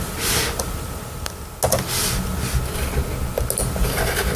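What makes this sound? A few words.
laptop keyboard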